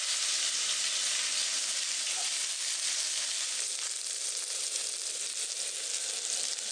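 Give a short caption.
Chopped capsicum sizzling in hot refined white oil in a kadai.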